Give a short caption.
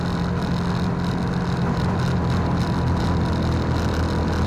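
Rusi Chariot 175 motorcycle tricycle's 175 cc engine running under way, pulling steadily with its note slowly changing as it rides.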